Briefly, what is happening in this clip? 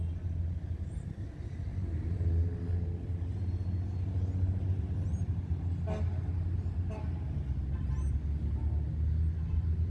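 City road traffic, dominated by a steady low engine drone from a nearby vehicle. Its pitch dips and shifts a couple of times as the engine changes speed. A few short high tones are heard above it.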